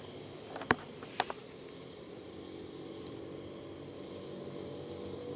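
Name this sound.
gun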